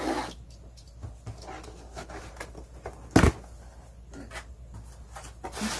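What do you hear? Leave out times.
Cardboard box being handled and opened: scraping and rustling of cardboard and packing tape.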